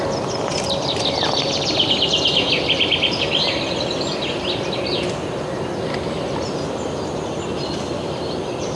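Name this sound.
bird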